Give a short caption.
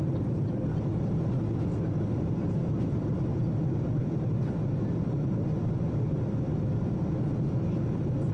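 Airliner cabin noise in flight from a window seat: the jet engines and rushing air make a steady, even low rush with a faint steady hum, unchanging throughout.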